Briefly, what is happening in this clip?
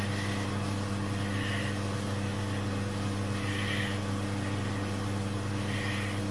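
Steady low electrical hum that does not change, with a few faint, brief soft sounds over it.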